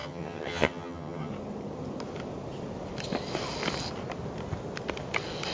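Camera handling and clothing rustle while the camera is held up: a sharp click at the start and another about half a second in, then two short bursts of hissing rustle, one about three seconds in and one near the end.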